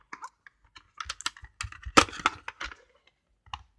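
A VHS cassette being taken out of its box and handled: an irregular string of plastic clicks and rattles, loudest about two seconds in.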